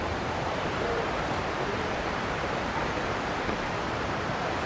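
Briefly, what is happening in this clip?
Steady rush of falling water from the lower falls of the Gooseberry River, an even, unbroken noise.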